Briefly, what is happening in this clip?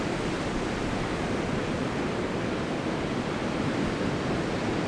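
Ocean surf: a steady, even wash of breaking waves with no single wave standing out.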